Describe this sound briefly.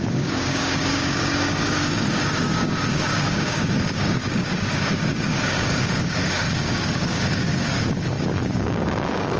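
BMW GS motorcycle engine running under way along a winding road, with heavy wind and road noise. The engine note rises and falls a few times with the throttle.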